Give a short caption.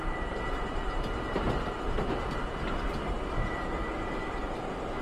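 R32 subway car running along the track, heard from inside at the front of the car: a steady loud rumble of wheels on rail with several steady high whining tones.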